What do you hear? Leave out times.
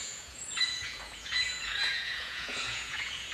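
A chorus of birds chirping and calling over one another, with rapid high chirps, many of them sweeping downward, and a few short held whistles.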